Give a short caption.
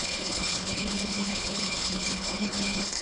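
Manual metal lathe running while a single-point tool cuts a thread along a brass bolt: steady mechanical noise of the machine and cutting, changing abruptly at several edits.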